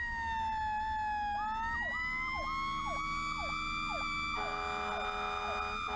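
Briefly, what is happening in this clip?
Pierce fire truck's mechanical siren winding up and coasting down in long slow glides, repeated several times over the steady rumble of the truck's engine.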